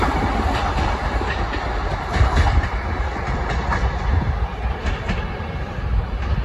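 RA-2 diesel railcar train running away along the track, its engines and wheels on the rails fading as it recedes, with a few clicks of wheels over rail joints.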